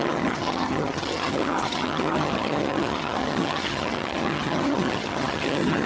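Snowboards scraping and sliding over groomed snow, with wind buffeting the microphone: a steady rushing noise broken by short low rumbles.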